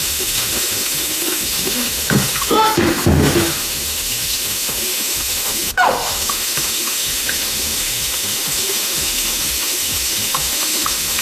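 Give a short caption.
Bathroom sink tap running steadily while water is splashed on the face to wash off makeup.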